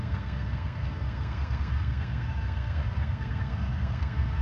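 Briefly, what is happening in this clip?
Steady low mechanical rumble with a faint steady hum from a six-axis motion simulator platform, its electric linear actuators driving the cabin through slow movements.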